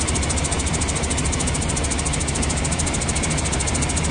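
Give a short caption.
Helicopter engine and rotor running steadily in flight, heard from inside the cabin: a loud, even drone strongest in the low end.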